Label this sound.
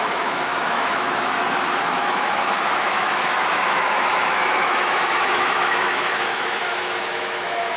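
traffic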